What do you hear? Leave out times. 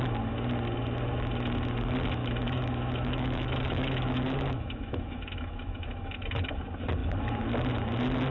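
Off-road truck's engine running under load as it drives over a sandy dirt track, its note dropping and rising several times as the speed changes, mixed with a steady rush of tyre and dirt noise, heard from close under the chassis by the front wheel.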